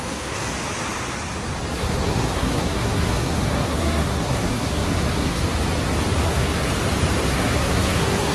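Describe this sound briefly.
Waterfall rushing steadily.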